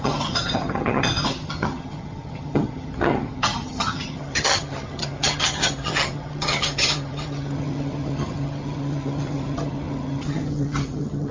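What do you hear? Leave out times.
Metal pots, wire strainers and kitchen utensils clanking and clinking as they are handled and lifted off their hooks.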